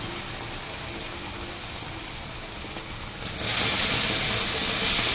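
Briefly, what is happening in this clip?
Spinach purée hitting hot oil and spices in a kadhai.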